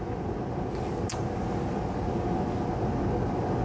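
Room tone: a steady low hum with one brief click a little over a second in.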